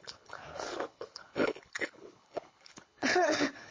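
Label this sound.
cough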